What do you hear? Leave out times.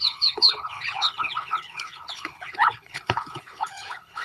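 Newly hatched Muscovy ducklings peeping, a dense run of short high chirps, with a few knocks from the wooden nest box as they are handled.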